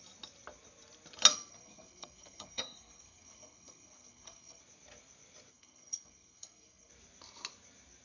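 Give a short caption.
Small metal parts of a Honda Scoopy's front disc brake caliper clicking and clinking as they are handled and fitted by hand. The clicks come at irregular moments.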